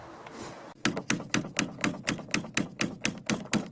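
Rapid, even hammer taps, about four a second, starting about a second in: the EVAP purge solenoid's mounting bracket being hammered down to seat it on its metal clip.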